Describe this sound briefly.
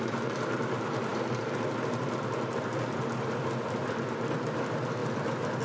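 Bucket drums played together by a group in a dense, continuous roll.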